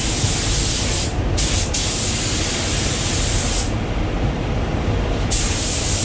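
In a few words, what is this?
spray gun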